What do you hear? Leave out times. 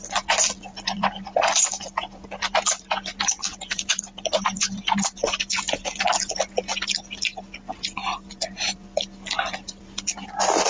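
A person eating noodles.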